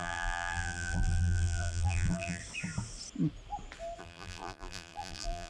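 Free-range chickens: a rooster crows once, a long call held for about two seconds and sagging slightly in pitch, followed by a few short clucks.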